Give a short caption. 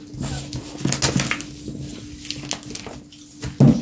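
Table-handling noises: a run of sharp knocks, clicks and rustles.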